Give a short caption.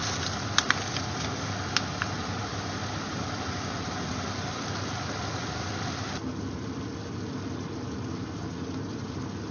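Liquid poured into a pot of cooking pork slices, with steady cooking noise from the pot and a few sharp knocks of wooden chopsticks stirring the meat.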